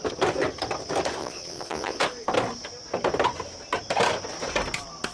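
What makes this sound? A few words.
motorbike fairing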